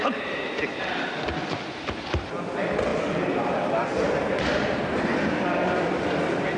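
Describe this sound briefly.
Indistinct voices with a scatter of sharp knocks and thumps.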